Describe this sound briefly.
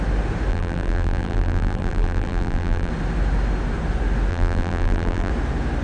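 A tugboat's diesel engines running under load: a steady, deep low rumble that swells and eases as the Voith Schneider propulsion is worked.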